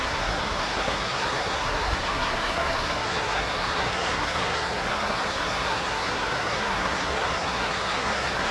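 River water rushing steadily: an even hiss with a low rumble underneath.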